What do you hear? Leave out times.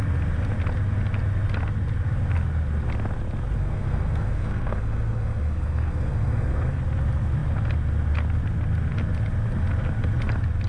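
A 4x4 driving with a steady low rumble of engine and tyres.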